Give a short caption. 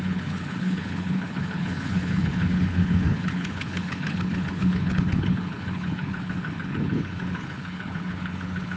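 The single-cylinder diesel engine of a two-wheel walking tractor running steadily.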